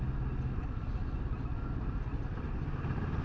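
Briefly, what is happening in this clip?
Kawasaki Versys 650's parallel-twin engine running as the motorcycle is ridden, under a heavy rumble of wind on the microphone.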